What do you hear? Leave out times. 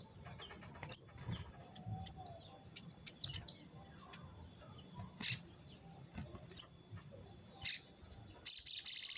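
Brown-throated sunbird (sogon) singing.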